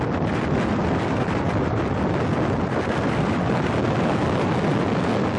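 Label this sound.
wind noise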